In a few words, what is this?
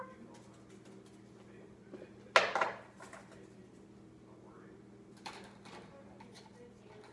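parrot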